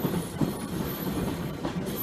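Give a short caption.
Seibu 2000 series electric train rolling slowly past the platform, its wheels knocking irregularly over the rail joints under a steady rumble, with short high squeals from the wheels.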